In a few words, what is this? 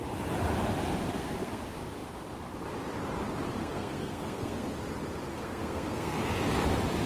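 ocean waves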